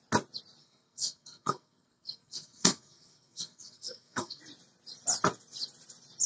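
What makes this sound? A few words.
basketball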